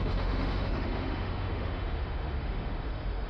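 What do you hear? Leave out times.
A bus driving through deep floodwater: its engine runs steadily under a loud rushing wash of water thrown up by the wheels.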